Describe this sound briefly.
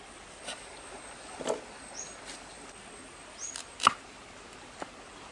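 A large cleaver cutting cauliflower stalks on a thick wooden chopping board: a few soft cuts and crunches.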